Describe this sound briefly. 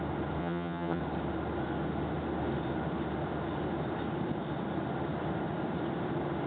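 Airliner cabin noise in flight at cruising altitude: the steady sound of jet engines and rushing air, with a steady low hum under it.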